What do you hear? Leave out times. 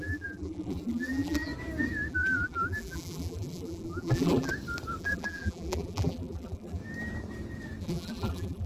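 Warbling high whistles come and go throughout.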